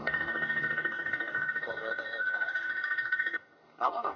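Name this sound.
warning bell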